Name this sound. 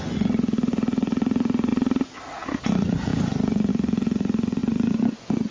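leopard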